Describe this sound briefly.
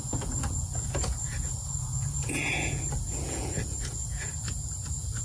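Crickets trilling steadily in the background, a constant high tone. Over it come scattered light clicks and rubbing as a rubber hose is pushed onto the fitting of an oil catch can.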